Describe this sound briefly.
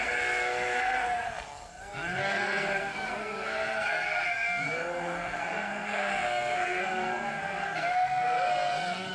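A penned flock of sheep bleating: many overlapping calls almost without pause, sheep calling in anticipation of feed.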